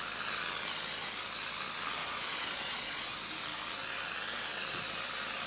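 RimSpray GFRC Mini sprayer spraying glass-fibre reinforced concrete mix: a steady compressed-air hiss that swells and fades slowly.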